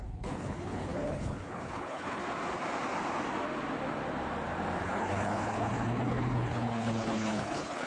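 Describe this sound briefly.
Road traffic.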